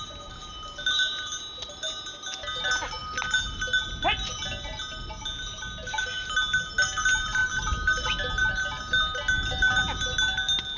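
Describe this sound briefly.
Livestock bells on a grazing flock of goats and sheep, clinking and ringing on and off, over a low rumble.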